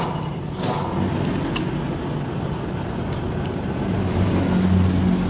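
An engine runs steadily in the background with a low hum. Near the start there are a few short clicks of metal planer parts being handled.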